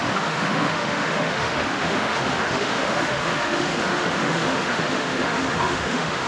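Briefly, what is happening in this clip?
Steady rush of running water from the underground stream of a resurgence cave.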